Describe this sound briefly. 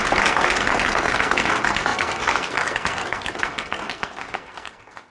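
Audience applauding, many quick claps blending together.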